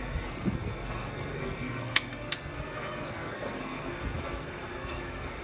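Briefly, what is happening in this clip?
Metal ladle clinking against a stainless steel soup pot and a ceramic bowl while soup is ladled out: four sharp clinks over a steady background rumble.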